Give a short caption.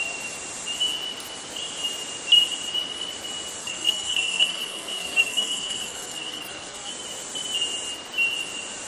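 Wildlife ambience: a continuous high-pitched trill that wavers slightly in pitch.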